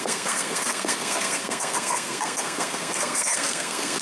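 Black Sharpie felt-tip marker writing on paper: faint, irregular scratchy strokes and small ticks as the letters are drawn.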